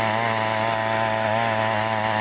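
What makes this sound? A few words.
tiller engine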